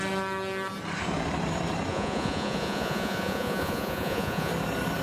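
Powerboat engine running with water rushing in its wake. A held horn-like chord cuts off about half a second in.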